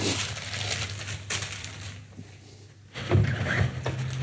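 Sliced onions sweating in butter in a stainless-steel pan, a soft sizzle with the rustle and scrape of a plastic slotted spatula stirring them. About three seconds in there is a knock, and a low steady hum starts.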